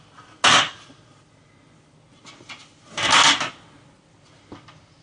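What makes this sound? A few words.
folding table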